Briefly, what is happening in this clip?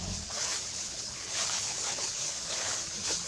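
Steady high-pitched buzz of forest insects.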